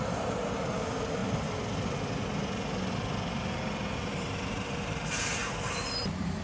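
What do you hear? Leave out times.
Electric tram running past on street track.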